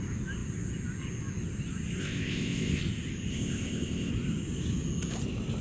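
Outdoor rural ambience: a steady low rumble of wind on the microphone, with a faint, steady high-pitched drone above it.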